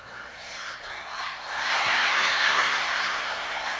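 Audience laughing: scattered chuckles at first, then the laughter swells louder about halfway through and eases off a little toward the end.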